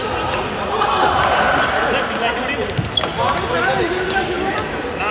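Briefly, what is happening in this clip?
Badminton rackets striking a shuttlecock in a rally: sharp clicks at irregular intervals, with short squeaks of shoes on the hardwood court. Everything echoes in a large sports hall, over a background of players' voices.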